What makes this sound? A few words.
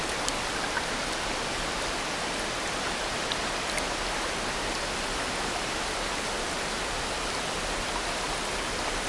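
waterfall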